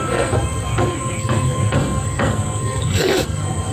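A man crying: faint sniffles and uneven breaths, then a louder wet sniff or sob a little after three seconds in.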